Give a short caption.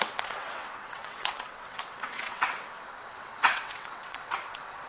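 Plastic cling wrap crinkling and crackling as it is handled and laid over a plate.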